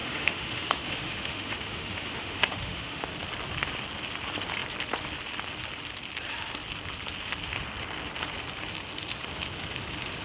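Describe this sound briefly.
Tyres rolling over a loose gravel road.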